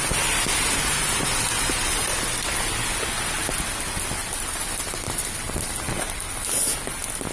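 Footsteps on a wet, gritty paved footpath: light irregular ticks about twice a second, over a steady faint high-pitched whine.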